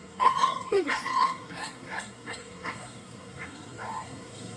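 A dog yipping and whining: one long high whine, then a quick run of short rising yips that thin out toward the end.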